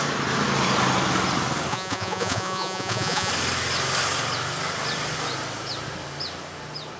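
A passing motor vehicle: a rush of noise with a low engine hum that swells and then fades away. Over it a small bird gives a series of short, high, falling chirps, a little under two a second, from about one and a half seconds in.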